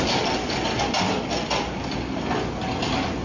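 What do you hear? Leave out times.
Hydraulic excavator running steadily while its steel bucket digs and scrapes through rocky soil, with irregular clanks and rattles of bucket and stones.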